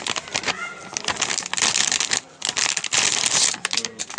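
Foil Lay's potato chip packet crinkling loudly in bursts as it is pulled open and a chip is drawn out.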